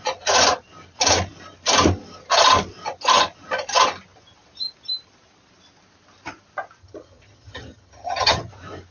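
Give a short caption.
Pole lathe turning a cherrywood bowl blank.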